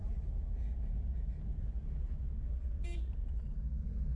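A steady low vehicle rumble, with one short horn beep about three seconds in.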